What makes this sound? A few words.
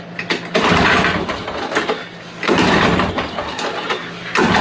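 lawn mower engine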